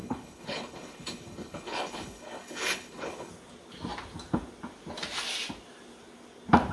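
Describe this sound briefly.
Irregular metal clanks and knocks as a HydroVac vacuum brake booster part is turned over and clamped in a bench vise and worked with a hand tool, with a few sharper knocks standing out.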